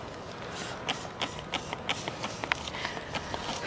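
Trigger spray bottle spritzing a lemon tree's leaves with a run of short, faint squirts, about three a second.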